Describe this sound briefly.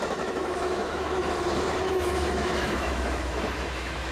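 Passenger train's multi-tone air horn sounding several blasts for the grade crossing.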